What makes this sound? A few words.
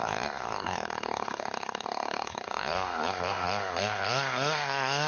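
chainsaw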